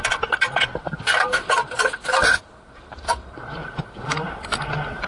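Light metallic clicks and knocks from an aluminium ladder guide rail of a chainsaw mill being handled, lifted off an oak log and set down. There is a dense clatter through the middle, then a single click a little later.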